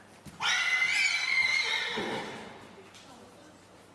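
A horse whinnying: one loud, high call of about a second and a half, starting about half a second in and dropping into a lower, shaky tail at its end.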